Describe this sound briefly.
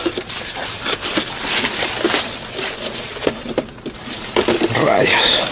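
Footsteps scrambling uphill through dense brush, with leaves rustling and twigs and dry stems cracking and crunching in irregular snaps.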